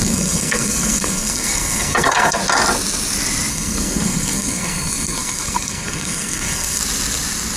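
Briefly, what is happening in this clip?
Softshell crabs sizzling on a charcoal grill, crab juice and butter baste dripping and hissing on the hot coals, with scattered sharp crackles.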